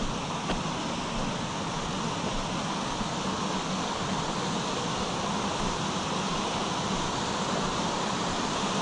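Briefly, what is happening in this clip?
Small waterfall cascading over shale ledges, a steady rush of water that grows gradually louder, with a few soft knocks and scuffs of footsteps on concrete and rock.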